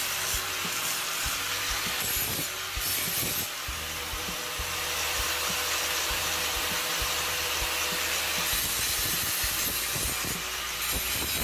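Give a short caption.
Angle grinder grinding rust off the steel blade of a bolo, a continuous loud grind with many short dips as the disc is worked along the blade.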